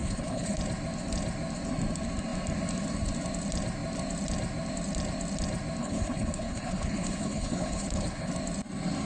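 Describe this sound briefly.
Butter melting and foaming in a cast-iron skillet over a grill, sizzling with scattered crackling pops over a steady low rumble.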